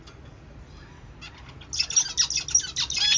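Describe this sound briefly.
Young budgerigars chattering in several bouts of rapid, high chirps and squawks, with short quiet gaps between.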